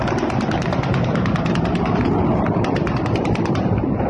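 Automatic gunfire: two long bursts of rapid, even shots at about ten a second, over the steady low rumble of Mi-8 helicopters flying low.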